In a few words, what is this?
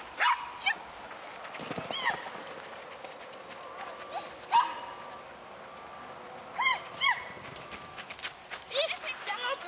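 dog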